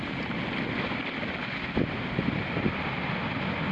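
Ocean shorebreak surf, a steady rushing noise of breaking waves, mixed with wind buffeting the microphone. A few short low thumps come about halfway through.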